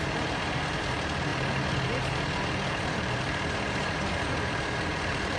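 Heavy vehicle engine idling steadily, likely the fire engine parked at the scene, with a low hum under outdoor background noise.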